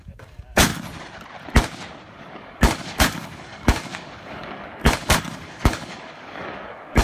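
Rifle fired nine times in quick, uneven succession, some shots close together in pairs. Each shot is a sharp crack followed by a trailing echo.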